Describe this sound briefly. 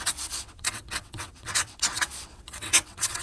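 Marker pen scratching across a drawing surface in many short, irregular strokes, faint.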